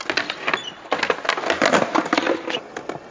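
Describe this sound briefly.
Skateboards rolling and clattering on pavement: quick clicks of the wheels over the paving-slab joints, with knocks and slaps of the boards in three bursts.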